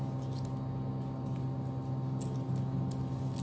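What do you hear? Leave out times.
A steady low hum throughout, with a few faint ticks and rustles of plastic craft wire being wound and pulled tight by hand.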